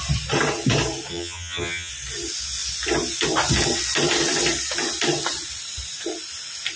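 Ghee sizzling steadily under a tilgul poli roasting on a hot iron tava, with short soft scrapes and taps as a flat spatula presses it against the pan.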